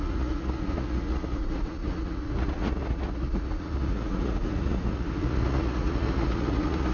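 Yamaha R3's parallel-twin engine running at a steady pitch while the motorcycle is ridden, under heavy wind rumble on the helmet microphone.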